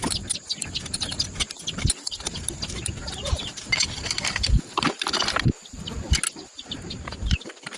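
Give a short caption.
Scattered light metallic clicks and clinks of hand tools and small steel parts being fitted to a Lambretta scooter engine's primary-drive side, over faint bird chirps.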